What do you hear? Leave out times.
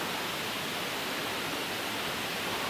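Steady wind through the treetops, an even rustling hiss that holds level throughout.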